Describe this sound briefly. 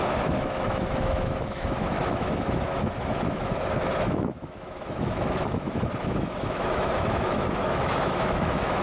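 Steady mechanical engine hum.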